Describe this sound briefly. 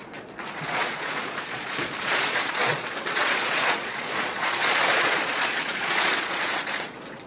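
Clear plastic packaging bags crinkling in irregular spells as cushion covers are pulled out and handled, with the soft rustle of the fabric.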